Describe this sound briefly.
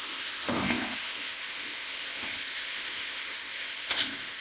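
Marinated chicken skewers with green pepper and onion sizzling in a ridged grill pan: a steady frying hiss. A few sharp knocks are scattered through it.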